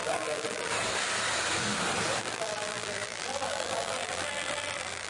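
Electric 1/10-scale off-road buggies racing, their 17.5-turn brushless motors whining and rising and falling in pitch as they accelerate and brake, over a steady hall noise.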